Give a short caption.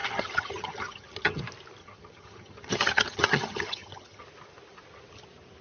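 A hooked pike splashing and thrashing at the surface as it is landed into an inflatable boat.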